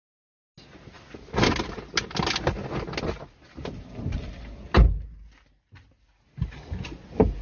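Rustling, clicks and knocks of someone moving about at a car's open driver's door, with a heavy thump about four and a half seconds in and a smaller one near the end.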